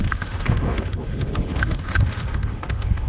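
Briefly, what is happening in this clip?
Wind buffeting the microphone of a camera riding on a Titus mountain bike descending gravel singletrack, with tyre rumble and frequent clattering knocks from the bike over rough ground.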